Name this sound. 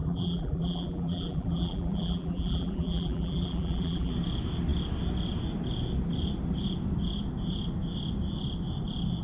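cricket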